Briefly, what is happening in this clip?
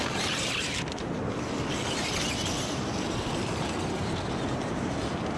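Axial Capra 4WS RC crawler's electric motor and geared drivetrain whirring in two short bursts, with a few sharp clicks after the first, over a steady background hiss.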